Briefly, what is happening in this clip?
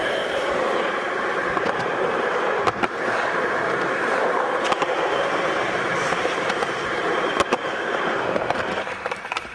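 Skateboard wheels rolling steadily over rough asphalt and concrete, with sharp clacks of boards hitting the ground scattered throughout as the skaters pop tricks and land them.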